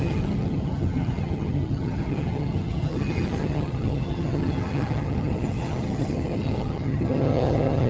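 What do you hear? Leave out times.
BNSF double-stack intermodal freight trains passing close by on adjacent tracks: a steady rumble with the rhythmic clatter of the well cars' wheels over the rail joints.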